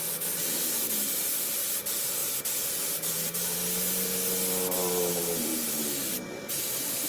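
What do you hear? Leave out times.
Primer being sprayed onto a sanded car wheel rim: a steady spray hiss that stops briefly several times as the nozzle is released.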